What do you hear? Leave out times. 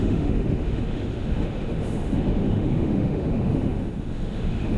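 Wind rushing over the camera microphone in paragliding flight.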